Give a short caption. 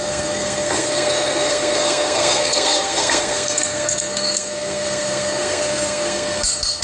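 Pillar drill running with a steady hum while it bores bolt holes in the flange of a cast-iron truck brake drum, with frequent sharp metal clinks and knocks from the steel drilling jig plate and tools being handled.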